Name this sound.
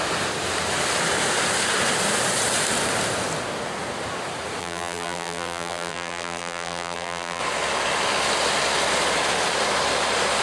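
sea waves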